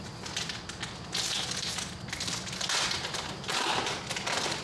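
Foil wrapper of a baseball card pack being torn open and crinkled, in several short rustling bursts, the loudest about four seconds in.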